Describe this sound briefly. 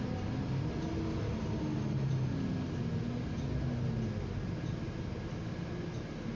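Inside a 2005/06 Nova LFS city bus under way: the steady hum of its engine and drivetrain over road noise.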